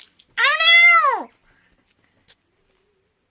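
A short raspy burst, then one loud meow-like call that arches up and falls away, lasting just under a second.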